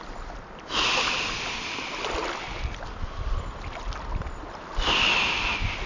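River water sloshing and rushing around wading legs, in two bursts of about two seconds each over a steady stream rush.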